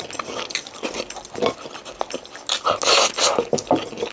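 Close-miked chewing of sauced fried chicken and rice: irregular wet crunches and mouth smacks, busiest about three seconds in and again near the end.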